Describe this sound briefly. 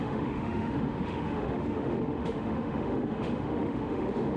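E501 series electric train running steadily at speed, heard from inside the passenger car: continuous rolling noise with a faint steady whine and scattered clicks of the wheels over the rails.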